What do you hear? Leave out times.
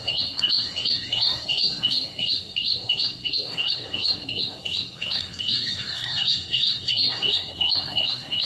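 Indian palm squirrel calling.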